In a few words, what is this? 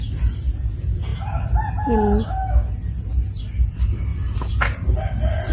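rooster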